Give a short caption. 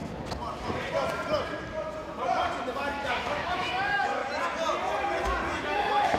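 Shouting voices from ringside at a live boxing bout, with several sharp thuds from the ring in between, in a large echoing hall.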